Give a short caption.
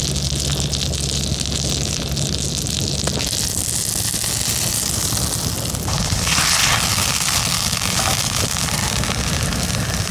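Butter sizzling in a cast-iron skillet over a wood campfire as dumplings fry.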